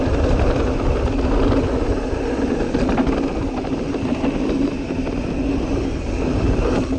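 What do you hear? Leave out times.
Mountain bike ride on a dirt trail: a steady rush of wind on the helmet-mounted microphone and tyre noise.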